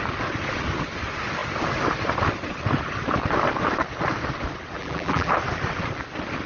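Waves breaking against a concrete pier and washing over it, with gusty wind buffeting the microphone. There is a louder splash about halfway through and another about two seconds later.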